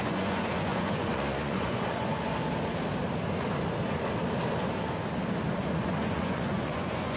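Steel roller coaster train running along its track: a loud, continuous rumble and clatter of the wheels on the steel rails. Shortly after 8 s, as the cars pass close, a short wavering high-pitched sound rises over it.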